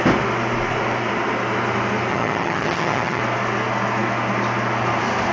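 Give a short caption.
Electric motor of a Cove SH-5 chicken shredder running with a steady hum while it shreds cooked chicken breast.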